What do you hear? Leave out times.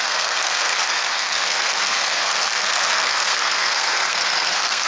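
Steady riding noise of a bicycle rolling along a smooth paved path, picked up by a camera mounted on the bike: an even hiss from the tyres and the bike's vibration.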